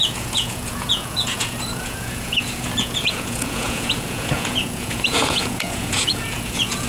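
Baby chicks peeping: a run of short, high cheeps a few tenths of a second apart, with a sharp click about five and a half seconds in.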